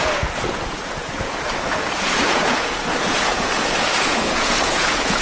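Many people wading through knee-deep sea water, legs churning and splashing in repeated surges, with wind buffeting the microphone.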